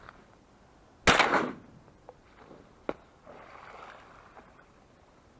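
A single shotgun shot about a second in, very loud with a short ringing tail, followed about two seconds later by one sharp, much quieter click.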